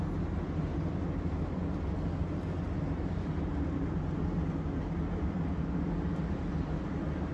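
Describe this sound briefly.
Steady low drone of the car ferry Nanashima's diesel engines as she motors slowly into harbour: a hum made of several steady low tones over a rumble.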